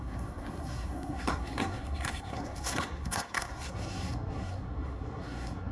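Skateboard being popped and landed on concrete: about six sharp clacks of the tail and deck striking the ground, bunched together in the middle, over a steady low rumble.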